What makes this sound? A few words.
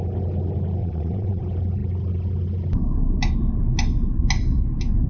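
CNC saw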